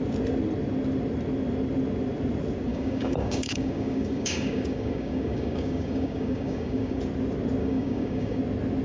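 Camera shutter clicks over a steady low hum: two sharp clicks about three seconds in, a moment apart, and one more near the end.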